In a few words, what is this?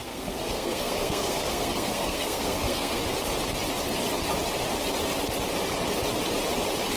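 rain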